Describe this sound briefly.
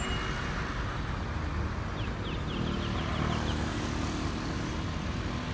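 Road traffic on a busy city street: a steady rumble of passing cars and other vehicles.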